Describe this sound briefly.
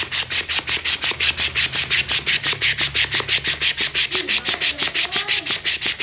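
Lid of a Fellow Atmos vacuum coffee canister being twisted back and forth by hand to pump the air out.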